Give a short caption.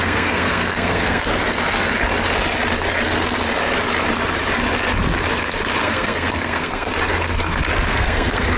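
Mountain bike riding over dirt and gravel singletrack.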